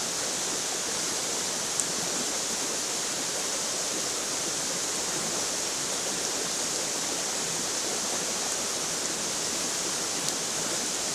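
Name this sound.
microphone hiss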